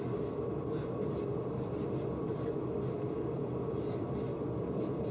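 Dry-erase marker drawing on a whiteboard in short, irregular strokes, over a steady background hum.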